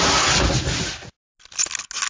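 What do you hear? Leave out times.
A large sheet of cardboard is handled and trimmed: rustling and a few knocks.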